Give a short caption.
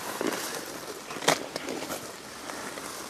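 Footsteps pushing through leafy forest undergrowth, leaves and twigs crackling and brushing.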